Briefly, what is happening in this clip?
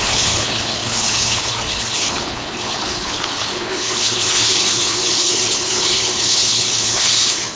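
JR Kyushu 305 series electric train standing at the platform, compressed air hissing from it in three long bursts over a low steady hum from its equipment.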